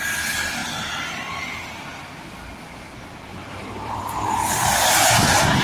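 Dual-carriageway traffic passing: engine and tyre noise from lorries and cars, with a steady rumble. It builds to a louder, closer pass-by of cars in the near lane, loudest about four and a half to five and a half seconds in.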